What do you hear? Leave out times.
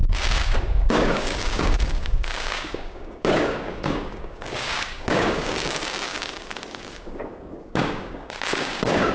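Pangu 'Brasilian Box' consumer firework cakes, fused together as one set, firing a rapid, continuous series of shots that burst overhead.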